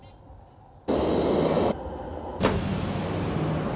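Noise of a moving train in short edited clips: faint at first, then a loud, abruptly starting rumble and hiss about a second in, and from about two and a half seconds a steady rumble with a low hum.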